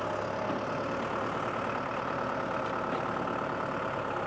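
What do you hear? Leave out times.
John Deere 5520 tractor's diesel engine running as it pulls on a large oak log by a chain.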